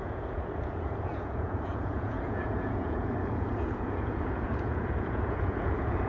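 Four turbofan engines of an RAAF C-17 Globemaster III running as the aircraft approaches head-on at low level, a steady jet rumble growing gradually louder as it nears.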